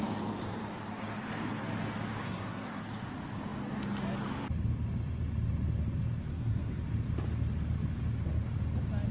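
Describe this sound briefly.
Race convoy vehicles passing close by: cars and motorcycles running, their engine notes rising and falling as they go past, over steady road noise.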